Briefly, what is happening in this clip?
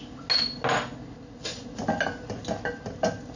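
Wooden spoon stirring in a stainless steel saucepan, knocking and scraping against the pan's sides.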